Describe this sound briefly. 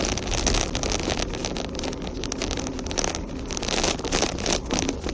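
Steady wind buffeting on the microphone while riding a bicycle off-road, with frequent knocks and rattles from the bumpy dirt trail.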